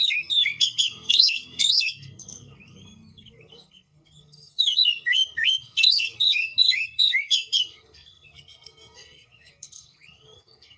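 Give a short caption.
Oriental magpie-robin (kacer) singing in an aggressive 'fighting' mood.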